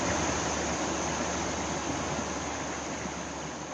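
Floodwater of a swollen river rushing past in a steady, even roar of water that slowly fades out.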